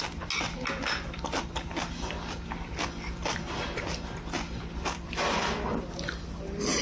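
Metal spoon clicking and scraping against an earthenware bowl while scooping rice soup, with eating sounds as spoonfuls are taken. There are short slurps about five seconds in and again near the end.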